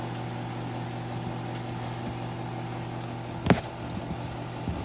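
Microwave oven running with a steady low electrical hum while cheese heats inside. A single sharp click sounds a little past the middle, with a few faint ticks after it.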